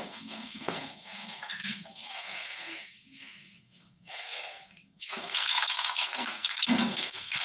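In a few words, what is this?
frying oil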